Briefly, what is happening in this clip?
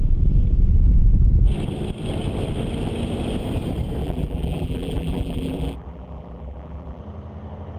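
Tractor-trailer driving at speed.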